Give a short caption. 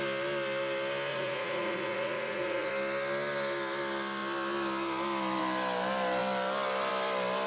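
Modified Chevrolet pickup pulling truck's engine at high revs under full load as it drags a weight-transfer sled.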